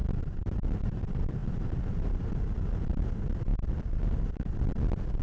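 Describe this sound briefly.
Heavy ocean surf breaking on a sandy beach.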